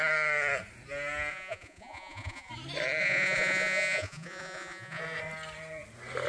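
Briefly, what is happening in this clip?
A flock of Dorset sheep, ewes and lambs together, bleating constantly in many overlapping, wavering calls.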